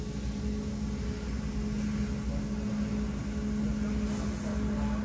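Steady machine hum with one constant low tone over a low rumble, from an Amada Acies 2515 CNC punch/laser machine standing running.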